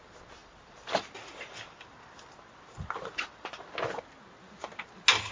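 Scattered light knocks and clicks of things being handled and moved about in a small space, with a louder cluster of sharp knocks and rustling about five seconds in.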